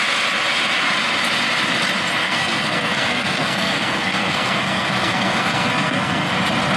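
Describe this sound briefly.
A John Deere tractor pulling a New Holland large square baler while baling hay: the tractor engine runs steadily under the clatter of the baler.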